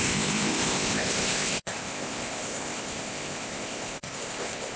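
Heavy rain pouring down in a steady, dense hiss, broken twice by short silent cuts.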